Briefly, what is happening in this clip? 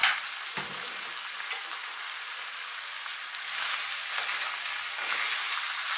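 Chicken wings sizzling in sauce in a frying pan while a wooden spoon stirs them, knocking against the pan a few times with sharp clicks.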